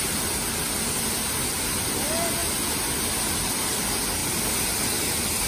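Waterfall pouring into a rock pool in a narrow gorge: a steady, unbroken rush of falling water.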